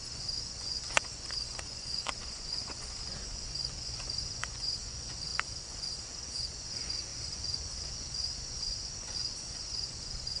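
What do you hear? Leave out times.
Crickets chirping in a steady, rapid pulsing trill.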